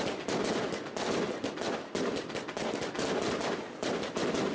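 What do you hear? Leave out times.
Aerial fireworks bursting in rapid succession.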